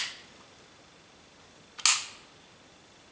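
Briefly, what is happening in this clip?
Sharp metallic clicks of an airsoft 1911 replica (Colt MK IV Series 70) being worked by hand.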